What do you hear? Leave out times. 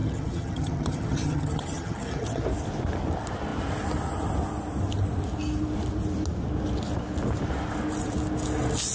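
Compressed air hissing out of a punctured car tyre in bursts while a reamer and plug-insertion tool are worked in the hole.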